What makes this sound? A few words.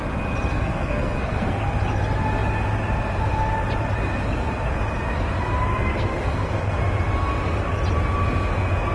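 jet engine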